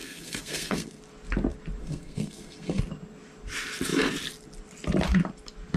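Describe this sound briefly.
Serrated kitchen knife cutting through onion on a wooden cutting board: a few separate, irregular crunching cuts and knocks.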